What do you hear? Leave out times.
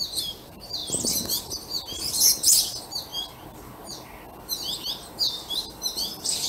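Small songbirds chirping, many short high calls in quick succession with a few brief lulls.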